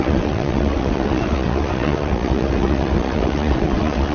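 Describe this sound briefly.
Cargo ship's engine running steadily under way, a continuous low rumble with a steady hum, heard from the bridge.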